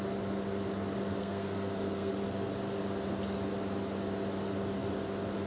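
Steady mechanical hum with a low drone, unbroken and even in level.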